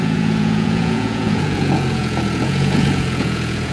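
A John Deere utility tractor's diesel engine working hard as the tractor, bogged in mud, tries to drive out. The engine picks up just at the start and its pitch sags a little midway.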